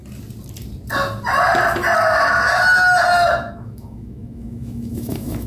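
A rooster crowing once: a short first note a little over half a second in, then a long held call of about two seconds.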